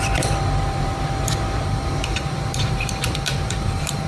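Scattered light metallic clicks and ticks, about eight over a few seconds, as small metal rings and parts are fitted by hand onto the axle of a reed tip profiling machine.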